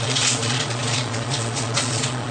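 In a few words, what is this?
booster pack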